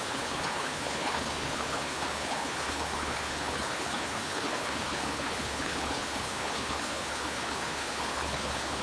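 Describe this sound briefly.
Steady rushing of water cascading over rocks in a mountain stream.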